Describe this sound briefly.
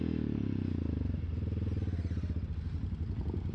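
Honda Rancher 420 ATV's single-cylinder four-stroke engine running steadily.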